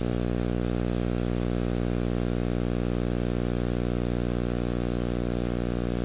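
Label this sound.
electrical hum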